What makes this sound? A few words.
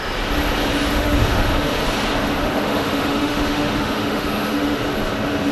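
jet engine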